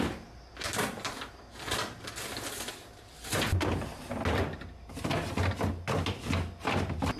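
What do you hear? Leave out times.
Refrigerator being emptied by hand: plastic drawers and shelves sliding and knocking, and containers and food packs clattering as they are lifted out and set down, in uneven bursts of clicks and knocks.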